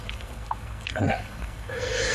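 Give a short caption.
A person chewing and biting braised pork leg and fresh vegetables close to the microphone: faint, irregular wet smacks and clicks.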